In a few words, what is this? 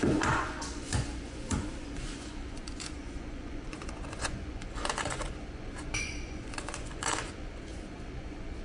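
clicks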